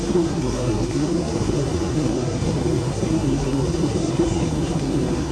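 Steady rumbling drone of a jet airliner in flight, heard inside the passenger cabin: engine and airflow noise with no change in pitch.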